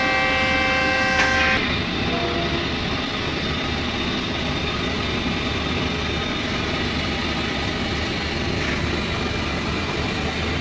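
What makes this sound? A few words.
horn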